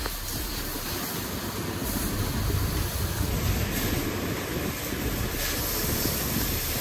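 Steady rumbling noise of a moving vehicle and road, an even roar without a clear engine note.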